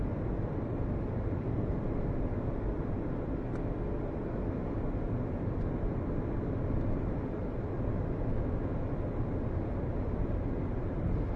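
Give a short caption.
Alfa Romeo 156 driving at a steady pace, its engine and road noise heard from inside the cabin as a steady, even rumble.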